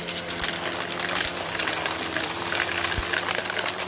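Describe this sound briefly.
Shark vacuum cleaner running, a steady motor hum under constant crackling and rattling as grit and debris are sucked in.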